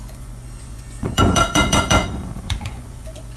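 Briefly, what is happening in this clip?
A mini food chopper's bowl knocked against the rim of a ceramic bowl to empty out blended tomato.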